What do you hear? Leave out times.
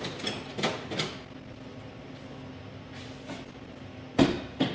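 Metal hand tools and suspension parts clicking and clanking during rear control-arm work.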